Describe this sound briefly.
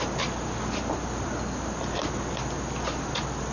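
Narrow carving gouge pushed by hand into Alaskan yellow cedar, paring out small chips: scattered short, crisp clicks and snicks as it cuts.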